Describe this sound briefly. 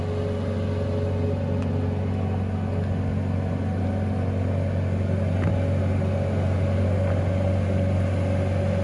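New Holland wheeled skid steer loader's diesel engine running steadily and slowly growing louder as the loaded machine drives closer.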